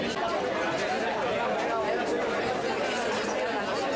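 Crowd chatter: several people talking at once, overlapping voices at a steady level with no single clear speaker.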